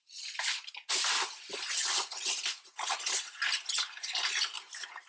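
Hands rummaging through hair-product packaging: irregular rustling and crinkling with light knocks, running until just before the end.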